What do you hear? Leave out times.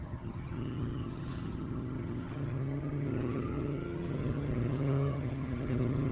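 Motorcycle engine idling.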